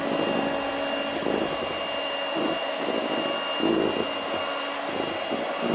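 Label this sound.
hand mixer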